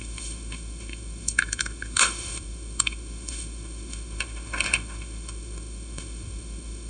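Small plastic pieces and polymer clay slices being handled, giving scattered light ticks and clicks with one sharp plastic click a little under two and a half seconds in, over a steady low electrical hum.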